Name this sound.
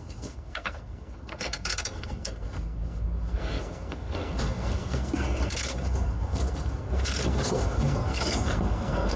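ratchet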